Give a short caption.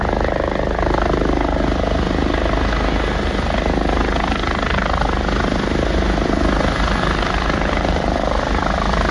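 Airbus H145 twin-turbine helicopter hovering low, its engines and rotor running steadily and loud, the level swelling and easing gently.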